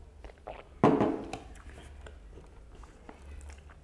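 A person eating chapati: small chewing and mouth sounds, with one sudden loud sound about a second in that fades within half a second.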